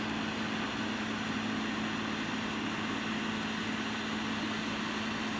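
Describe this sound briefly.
New Holland TM135 tractor's diesel engine running steadily under load while it pulls and drives a power harrow and seed drill across tilled ground.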